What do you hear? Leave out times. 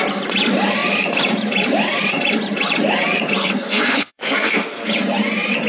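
Workshop machinery whirring.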